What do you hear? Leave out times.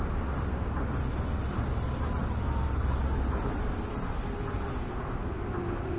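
Tokyo Monorail 10000 series car running, heard from inside the car: a steady low rumble with a faint motor tone.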